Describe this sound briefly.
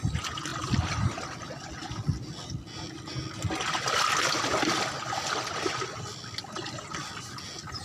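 Water lapping and trickling around a floating bamboo raft, rising and falling unevenly.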